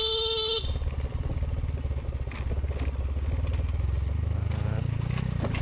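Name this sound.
vehicle engine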